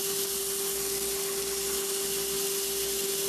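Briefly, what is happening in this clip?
SAMCO long-belt stroke sander running with a steady motor hum while an aluminium plate is linished under the belt with the hand pad.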